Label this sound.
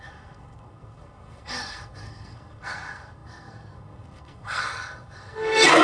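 woman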